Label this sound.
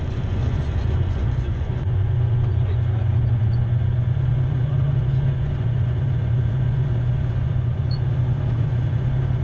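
aircraft engine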